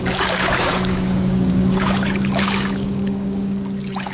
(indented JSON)
{
  "title": "Helsinki, Finland - Rowing to Vartiosaari",
  "date": "2012-09-07 14:09:00",
  "description": "Rowing to Vartiosaari. Vartiosaari is an island only accessible by boat. Island has some residents, who live there all year round, summer residents and couple of artist studios.\nRecorded by the 1st mate: Milos Zahradka. Rowing by the captain: Erno-Erik Raitanen. Recorded with Zoom H2 on a nice and warm sunny autumn day.",
  "latitude": "60.18",
  "longitude": "25.07",
  "altitude": "1",
  "timezone": "Europe/Helsinki"
}